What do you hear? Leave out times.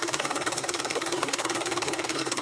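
Electric sewing machine running steadily at speed, stitching through a coiled fabric-wrapped rope to join the coils of a rope bowl.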